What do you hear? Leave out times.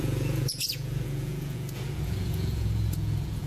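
Fischer's lovebirds chirping in quick runs of sharp high calls.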